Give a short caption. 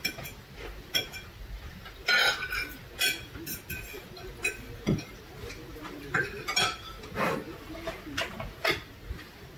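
Cutlery clinking and scraping on dinner plates as several people eat, in irregular, scattered clinks.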